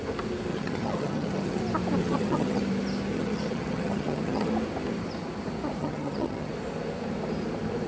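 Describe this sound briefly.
Backyard chickens, a rooster and several hens, clucking as they forage, with short faint high chirps scattered through.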